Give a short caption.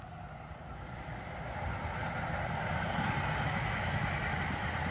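DART light rail train passing.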